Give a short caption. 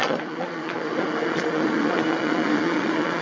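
Kobelco SK200 hydraulic excavator working, its diesel engine and hydraulics running with a steady whine, and scattered sharp knocks of the bucket on rock and dirt.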